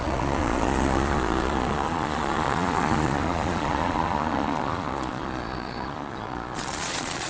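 Motor vehicle traffic noise: a steady low engine rumble, with a brief rush of hiss near the end.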